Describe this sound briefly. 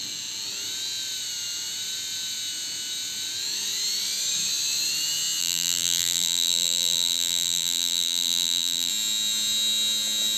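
Washing-machine-type electric motor with a drill chuck on its shaft, run through a speed controller.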